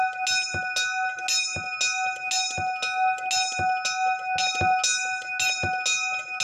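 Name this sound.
bell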